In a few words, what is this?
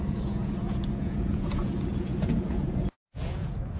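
car engine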